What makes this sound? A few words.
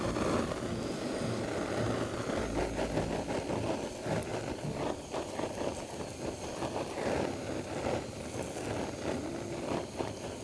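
wind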